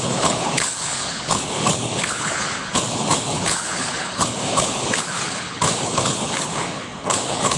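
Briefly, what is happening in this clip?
Tinikling poles knocked on the hardwood gym floor and clapped together in a steady repeating rhythm, with dancers' feet stepping between them.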